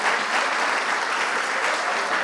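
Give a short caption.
Audience applauding: many people clapping together in a dense, even patter.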